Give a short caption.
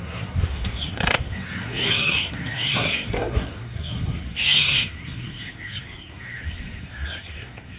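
Parrots calling: an Indian ringneck parakeet and an Amazon parrot giving short squawks and arched whistled calls in scattered bouts.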